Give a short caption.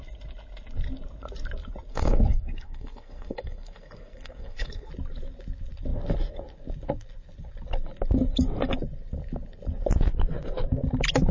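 Muffled underwater sound of water movement heard through a spearfisher's camera housing, over a faint steady hum, broken by sharp knocks of gear against the housing.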